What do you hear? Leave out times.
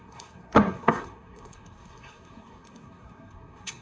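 Knife and raw turkey leg handled on a plastic cutting board during deboning.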